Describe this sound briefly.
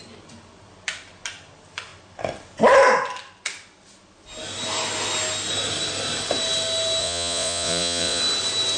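A few sharp handling clicks and one loud dog bark.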